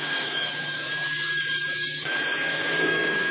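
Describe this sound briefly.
High-speed electric rotary carving tool running and cutting into wood, a steady high whine whose pitch sags briefly several times as it takes load.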